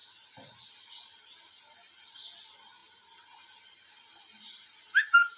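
Gram-flour pakoras deep-frying in hot oil in a kadhai on a low flame, a steady soft sizzle. About five seconds in, a short high-pitched call sounds twice in quick succession, much louder than the frying.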